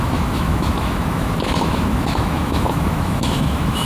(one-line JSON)
{"title": "Polesie, Łódź, Polska - Sound from tennis court", "date": "2017-08-01 17:29:00", "description": "Sound from tennis court - binaural recordind", "latitude": "51.75", "longitude": "19.44", "altitude": "197", "timezone": "Europe/Warsaw"}